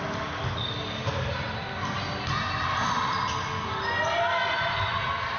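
Indoor volleyball rally sounds in a large, echoing gym: sharp ball hits and short high squeaks of shoes on the court floor, over players' voices and general gym chatter.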